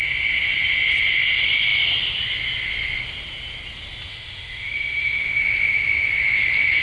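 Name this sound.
insects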